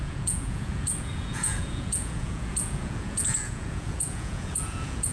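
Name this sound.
squirrel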